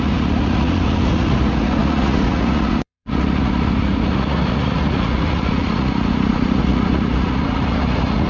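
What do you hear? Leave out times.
Jawa Classic's single-cylinder engine and exhaust running steadily while the motorcycle is ridden on the road, heard from the rider's position.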